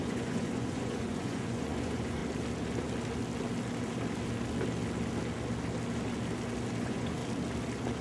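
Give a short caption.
Steady drone of heavy earthmoving machinery's diesel engines working in a rock quarry, a constant low hum under an even hiss.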